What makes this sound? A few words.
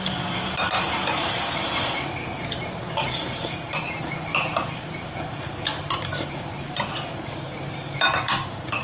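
cutlery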